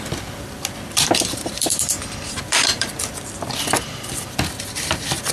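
A carpet knife cutting the end off a strip of 3 mm leather on a workbench: a string of short, sharp clicks and scrapes, with a quick run of four about one and a half seconds in and a louder one about a second later.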